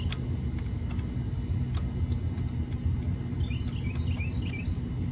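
A few sharp metallic clicks of wrenches on a square oil drain plug as it is worked loose, over a steady low background rumble. A bird twitters briefly about four seconds in.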